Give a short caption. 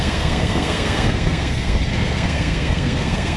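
Running noise of a moving passenger train heard at an open carriage window, a steady rumble of wheels on rails with wind on the microphone.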